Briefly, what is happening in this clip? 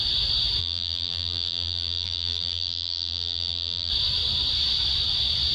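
Forest insects droning in a continuous high-pitched chorus, with a few brief bird chirps here and there and a low rumble underneath.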